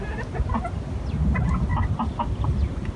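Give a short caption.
Domestic hens clucking.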